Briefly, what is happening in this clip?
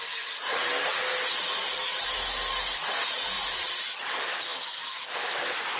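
Angle grinder grinding on a steel frame rail in several long runs, its pitch falling as it winds down between runs.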